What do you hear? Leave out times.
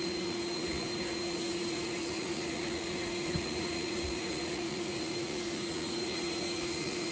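Steady drone of a running electric motor with a constant high whine.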